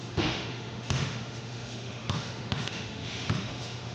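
A series of about five sharp knocks on a hard floor, irregularly spaced, over a steady low hum.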